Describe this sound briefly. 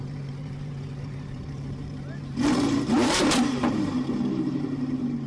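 Lamborghini Huracán LP610-4's V10, fitted with an Fi valved cat-back exhaust and catless downpipes, idling and being free-revved at a standstill.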